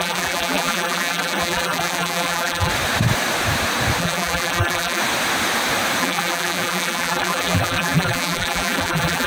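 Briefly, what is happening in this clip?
Steady rush of a waterfall plunging into a rock pool, broken by a few brief low thumps.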